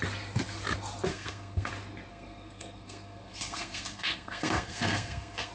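Light kitchen handling noises: a spatula clicking and scraping against a large metal cooking pot as marinated meat is pressed and spread out in it, with a few louder knocks about three and a half to four and a half seconds in, over a low hum that fades about one and a half seconds in.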